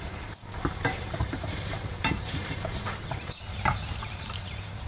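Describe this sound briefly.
Cooking in a stainless steel pan: a spatula clinks and scrapes against the metal as a curry is stirred and sizzles.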